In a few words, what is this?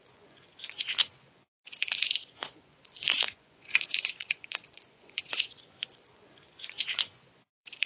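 slime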